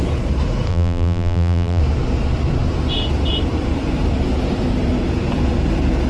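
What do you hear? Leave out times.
Steady low rumble of an Ashok Leyland BS VI diesel sleeper coach, heard from inside its passenger cabin.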